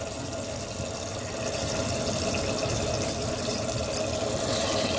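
Thick mutton curry simmering on a low gas flame in an open pressure-cooker pan, bubbling steadily with small pops as it cooks down, nearly done. A wooden spatula stirs through it near the end.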